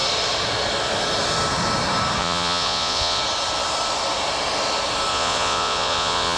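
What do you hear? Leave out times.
Boeing 737 MAX 8's CFM LEAP-1B turbofan engines running at taxi power: a steady high whine over a rumble. The sound grows louder as the airliner taxis closer.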